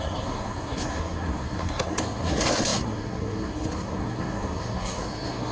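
Outdoor garden ambience: a steady low rumble with a few faint bird chirps, and a brief rustle or scrape just before two and a half seconds in.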